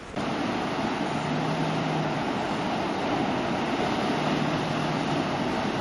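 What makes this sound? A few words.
ocean surf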